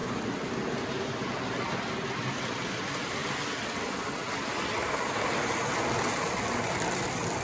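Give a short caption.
N-scale model freight train running around the layout track: a steady running noise of the small locomotive and its cars on the rails.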